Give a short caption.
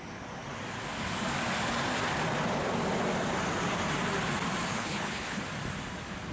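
FS E.444 electric locomotive (444-056) passing close by.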